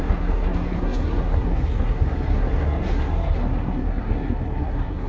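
Class 60 diesel locomotive's eight-cylinder Mirrlees diesel engine running as the locomotive moves away along the line: a steady, deep drone that eases slightly toward the end.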